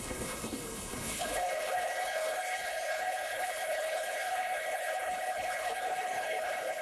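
Walt Disney World Railroad steam locomotive's whistle blowing one long steady chord of several notes. It starts about a second in and holds for about six seconds. Before it comes the rumbling running noise of the moving train.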